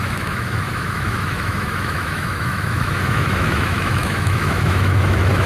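Light aircraft in flight heard from inside the cabin: a steady low engine drone under rushing air, growing a little louder near the end.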